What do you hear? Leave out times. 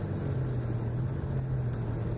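Car engine and tyre noise heard inside the cabin while driving on a snow-covered road. The engine's steady drone steps up and down in pitch a few times.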